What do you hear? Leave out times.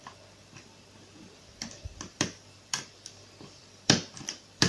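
Lock pick clicking and scraping against the pins of a brass Arrone pin-tumbler cylinder lock under tension.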